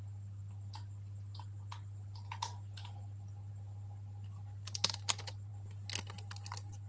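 Scattered small clicks and taps of hands handling test leads and clips on an amplifier board, a few singly and then two quick clusters, over a steady low hum.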